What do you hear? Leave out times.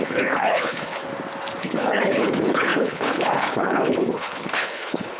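Siberian huskies play-fighting, an adult with a puppy: rough growls and barks come in several short bursts.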